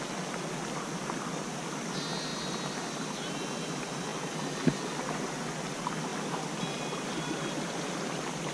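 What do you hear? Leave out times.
Steady rushing of a mountain stream over rocks.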